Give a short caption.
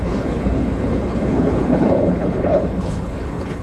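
Steady running rumble of a Kintetsu 50000 series Shimakaze electric limited express, heard inside the front observation car.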